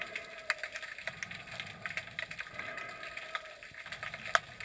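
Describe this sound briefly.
Underwater sound picked up by a GoPro in its waterproof housing: a constant crackle of small clicks, with a few dull low thumps.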